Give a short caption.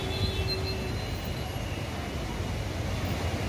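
Flood water of the Mahanadi rushing through the open gates of a river barrage: a steady, heavy rush of water, strongest at the low end.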